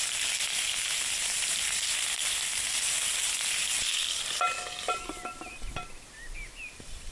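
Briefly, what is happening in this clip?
Food frying in a hot cast-iron skillet over a campfire.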